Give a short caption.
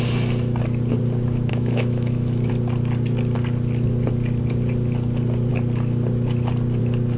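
A person biting into and chewing a roasted, crisp-skinned chicken leg.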